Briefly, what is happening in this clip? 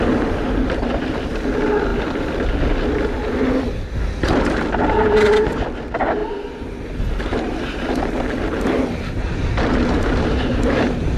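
Mountain bike riding fast down a dirt trail: a steady noise of tyres rolling and the bike rattling over the ground.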